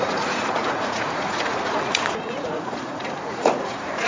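Distant voices chattering around a baseball field, with a faint click about two seconds in and a single sharp knock just before the end.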